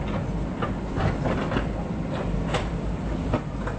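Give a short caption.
Crawler excavator's diesel engine running steadily under load while the steel bucket digs and scrapes through soil and rocks, with frequent irregular clanks and knocks of rock against steel.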